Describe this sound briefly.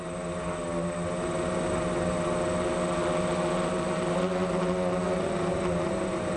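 Electric motors and propellers of an FPV multirotor whirring, heard from the craft's own onboard camera: a steady, loud hum whose pitch wavers slightly.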